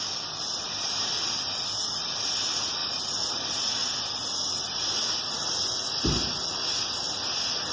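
Aerosol spray paint can hissing steadily as paint is sprayed, with a brief low thump about six seconds in.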